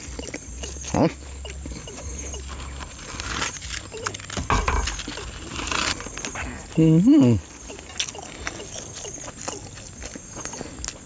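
A man chewing a mouthful of sticky rice and raw koi salad, with wet mouth clicks and smacks throughout. A short rising 'mm' comes about half a second in, and a longer wavering hum of appreciation about six and a half seconds in.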